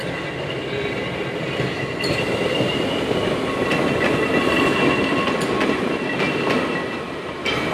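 Manx Electric Railway electric tramcar, with its trailer and mail van, rolling past on curved track: a wheel-on-rail rumble that swells to a peak midway and fades, with a steady high-pitched whine over it and a few sharp clicks as the wheels cross rail joints.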